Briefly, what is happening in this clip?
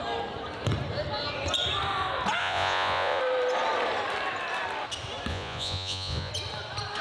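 Basketball game sound in a gym: the ball bouncing on hardwood, sneakers squeaking, and players' and spectators' voices echoing in the hall.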